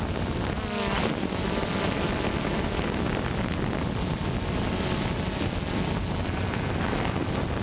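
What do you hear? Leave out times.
Quadcopter drone's electric motors and propellers whirring steadily in flight, heard from the camera on the drone itself, with wind buffeting the microphone. The hum shifts a little in pitch now and then as the drone manoeuvres.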